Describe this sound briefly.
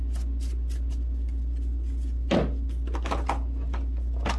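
A deck of oracle cards being shuffled and handled by hand: scattered soft clicks and flicks of cards.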